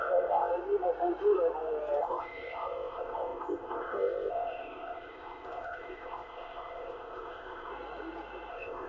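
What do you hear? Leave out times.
Radio static from a Yaesu FT-450 transceiver receiving the 27 MHz CB band, with faint, distorted voices of distant stations coming and going through the hiss; during good propagation these are long-distance contacts.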